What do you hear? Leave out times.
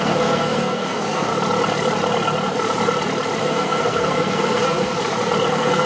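Boat engine idling, a steady, unchanging hum that holds at one pitch throughout.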